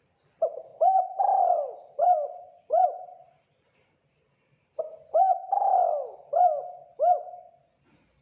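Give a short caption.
Spotted dove cooing.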